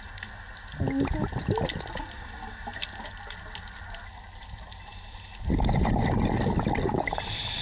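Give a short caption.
Scuba diver's regulator breathing underwater.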